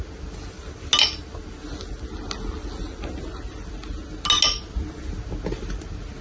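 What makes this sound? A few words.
spoon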